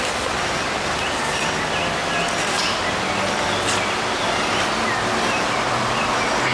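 Outdoor ambience: a steady background hiss, with a small bird's quick run of repeated chirps about a second in and a couple of faint rustles.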